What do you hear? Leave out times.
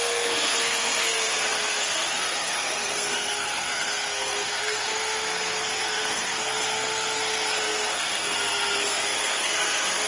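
Magnetic drill press running steadily as it bores into a steel truck frame rail.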